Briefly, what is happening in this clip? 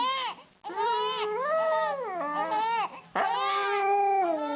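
A baby crying in repeated short wails while a husky lying beside it howls and whines along with it.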